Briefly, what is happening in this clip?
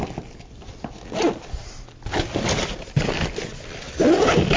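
Gear being packed into a large fabric LBT loadout bag: rustling and crinkling of cloth and packed items, with scraping as things are pushed in. Later the bag's zip is pulled shut.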